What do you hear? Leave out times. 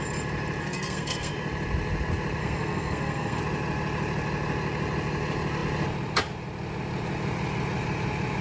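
A 16-ton medium-duty wrecker's engine running steadily while its boom lifts a forklift, with steady whining tones over the engine hum.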